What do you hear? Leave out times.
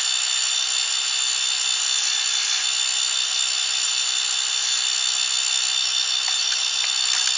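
Myford Super 7 lathe running while a number 51 drill bit is fed into the spindle blank: a steady, thin whine and hiss of the machine and cutting, with no low end.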